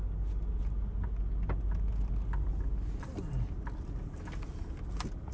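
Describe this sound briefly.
Car moving slowly.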